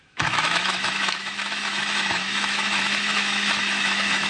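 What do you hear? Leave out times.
Countertop blender blending frozen fruit and milk into a smoothie.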